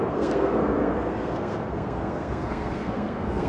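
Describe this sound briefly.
Indistinct voices over the steady background noise of a large exhibition hall.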